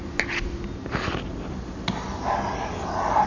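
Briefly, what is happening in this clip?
Hard plastic nib of a Xencelabs pen scratching across the matte textured surface of a pen tablet. A few small clicks and a tap come first.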